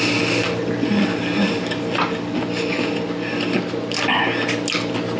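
A person chewing a mouthful of food with the mouth closed, with soft mouth sounds. A few light clicks come near the end as a fork reaches into a cardboard takeaway box.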